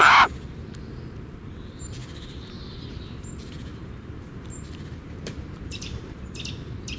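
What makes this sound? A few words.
jay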